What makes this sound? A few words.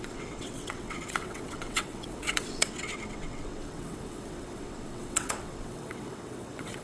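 tweezers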